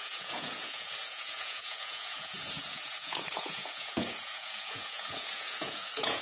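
Chopped tomato and fried onion sizzling in hot oil in a steel pot, a steady hiss with scattered crackles. Near the end a steel spoon stirs and scrapes through the mixture.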